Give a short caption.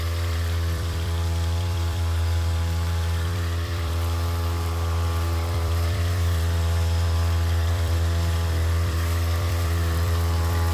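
Small engine of a motorized backpack sprayer running at a steady speed while spraying, gradually getting louder as it comes closer.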